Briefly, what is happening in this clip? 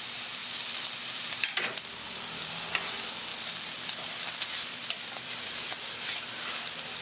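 Egg mixture and onions sizzling on a flat steel griddle, with metal tongs and a spatula clicking and scraping against the steel.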